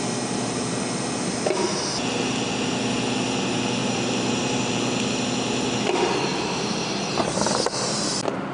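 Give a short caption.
TIG welding arc on the nozzle's bars.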